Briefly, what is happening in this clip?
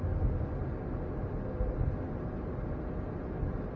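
Steady rumble and hiss inside the cockpit of an Embraer E175 regional jet as it taxis, with occasional light low bumps as it rolls along.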